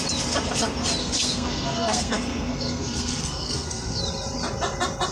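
Chickens clucking, with a string of short, high calls that fall in pitch, and a quicker run of short calls near the end.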